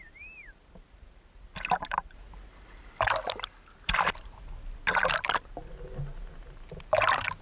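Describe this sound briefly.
Sea water splashing and sloshing close to the microphone in irregular bursts.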